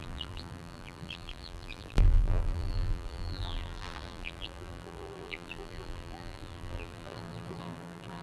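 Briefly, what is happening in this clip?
Free-ranging chickens clucking.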